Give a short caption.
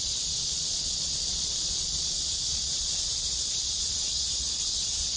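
A 참매미 cicada (Hyalessa fuscata) singing.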